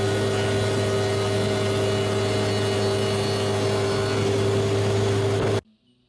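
Spindle sander running with its sanding drum against the curved edge of particleboard: a steady motor hum under a rough sanding noise. It cuts off suddenly near the end.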